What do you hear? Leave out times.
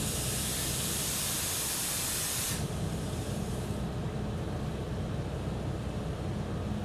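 Heavy diesel engine of a fire truck running with a steady low drone.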